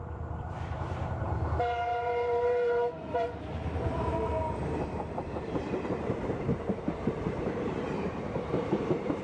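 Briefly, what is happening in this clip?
A WDP4 diesel locomotive's multi-tone horn sounds in two blasts early on.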